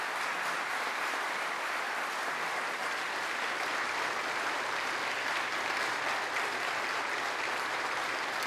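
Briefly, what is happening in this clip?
A large crowd applauding steadily.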